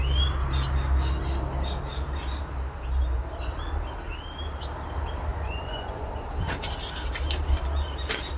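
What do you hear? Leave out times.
Intermittent scraping rubs of a scandi-ground knife blade worked on 600-grit wet/dry abrasive paper, in irregular strokes of different lengths.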